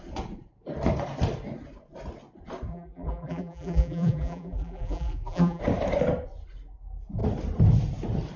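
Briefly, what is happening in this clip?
Cardboard boxes being handled: a printed inner box sliding out of a plain cardboard outer box, with irregular rubbing and scraping of cardboard and light knocks on the wooden floor.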